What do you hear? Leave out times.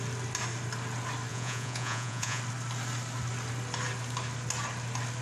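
Sugar caramel bubbling and sizzling in a nonstick frying pan over a gas flame while a metal spoon stirs it, scraping and clicking against the pan, over a steady low hum.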